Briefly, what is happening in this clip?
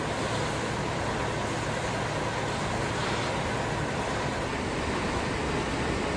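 Fire engines running at a burning warehouse: a loud, steady noise.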